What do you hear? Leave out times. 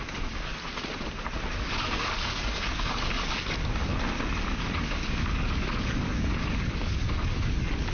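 A 2019 YT Capra carbon mountain bike riding down a dirt trail, recorded on a GoPro on the rider or bike.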